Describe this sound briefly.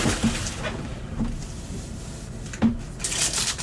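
A cardboard trading-card box being opened and handled.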